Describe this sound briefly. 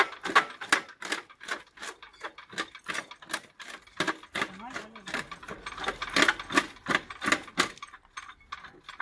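Small electric jaw crusher crushing stone.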